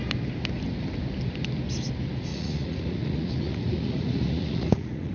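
Steady low outdoor rumble, with a few sharp clicks and short crinkles as a cat eats dry kibble off a plastic bag.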